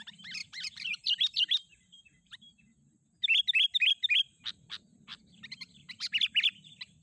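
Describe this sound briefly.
Sooty-headed bulbul calling: phrases of rapid, chattering notes repeated again and again, with short pauses between them.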